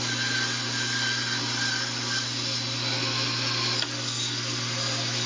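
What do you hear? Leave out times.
Band saw running steadily, its blade cutting through a block of wood, over the constant hum of the motor.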